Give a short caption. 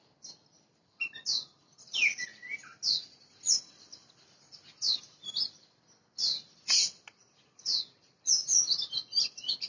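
Wild-caught Oriental magpie-robin singing: phrases of varied whistles and quick rising and falling notes, broken by short pauses.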